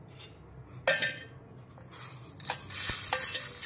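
Roasted dried red chillies being dropped and pressed by hand into a stainless-steel mixer-grinder jar: a sharp clatter about half a second in, then irregular crackling and rattling of the brittle chillies against the steel.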